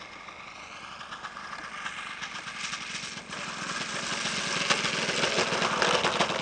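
Small engine of a radio-controlled model airplane running at low throttle after landing, growing steadily louder as the plane taxis in toward the microphone.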